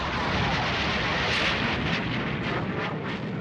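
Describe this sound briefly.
A loud, dense soundtrack of gunfire and explosions that cuts and changes abruptly several times.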